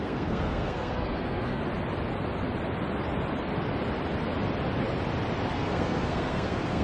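Steady rush of distant surf breaking on a rocky shore, mixed with wind on the microphone.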